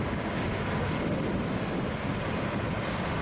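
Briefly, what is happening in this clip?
Old diesel trucks driving slowly past on the road, a steady engine drone over traffic noise.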